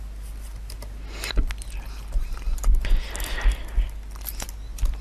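Computer keyboard and mouse clicks: a scattered run of sharp clicks starting about a second in, while code is copied and pasted.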